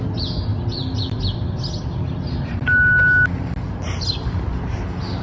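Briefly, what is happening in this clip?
Small birds chirping over and over, short quick high notes, over a steady low background rumble.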